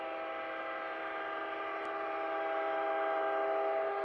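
Diesel air horn from the sound system of an MTH three-rail O-scale SD90MAC model locomotive. It gives one long, steady blast of several tones sounding together, starting suddenly and cutting off after about four seconds, over the steady rumble of the running model train.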